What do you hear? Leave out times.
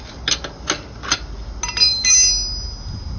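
A 22 mm spanner is working a stretcher's swivel caster stem loose, giving repeated sharp metallic clicks and ticks as the wrench turns and is reset on the nut.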